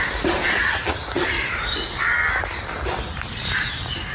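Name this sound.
crow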